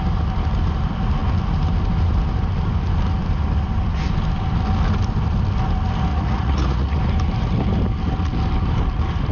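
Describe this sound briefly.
Steady wind rumble on a bike-mounted action camera's microphone while a road bike is ridden at race speed. A faint steady whine and a few light clicks run under it.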